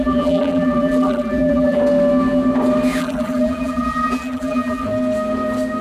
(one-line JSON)
{"title": "Mitte, Kassel, Deutschland - Kassel, old station, north wing, d13, media installation", "date": "2012-09-12 15:30:00", "description": "At the documenta 13 exhibition in one of the buildings at the norther wings of the old station. The sound of a media installation by Haris Epamininoda and Daniel Gustav Cramer. Also to be heard the steps of visitors and silent talking.\nsoundmap d - social ambiences, art places and topographic field recordings", "latitude": "51.32", "longitude": "9.49", "altitude": "182", "timezone": "Europe/Berlin"}